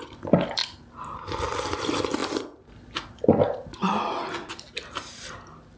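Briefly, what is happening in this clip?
Close-miked eating: a person biting and chewing food.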